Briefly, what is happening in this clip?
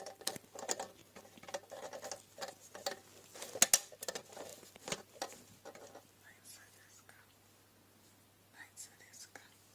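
Rubber gloves being handled and rubbed close to the microphone.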